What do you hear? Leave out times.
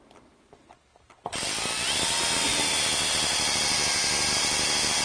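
Makita cordless drill boring holes into a boat's aluminum transom: two runs of steady high whining.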